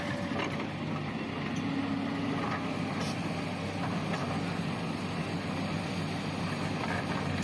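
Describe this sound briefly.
SANY tracked excavator's diesel engine running steadily while the machine swings its empty bucket back from the dump truck and reaches into the soil pile, with a few short knocks.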